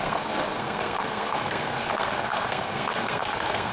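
Rivarossi Hornby ETR 401 Pendolino model train running along the track, its wheels clicking irregularly a few times a second over rail joints, against a steady hiss.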